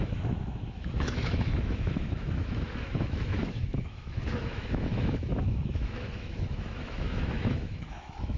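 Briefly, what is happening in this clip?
Wind buffeting an action camera's microphone over the rumble and rattle of a Specialized Stumpjumper mountain bike's tyres and frame on a dry dirt trail at speed, with many knocks from bumps.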